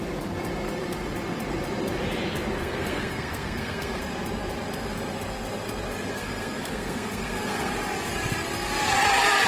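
Parrot Bebop 2 quadcopter's propellers buzzing steadily as it flies in, growing louder with a rising whine near the end as it comes close overhead.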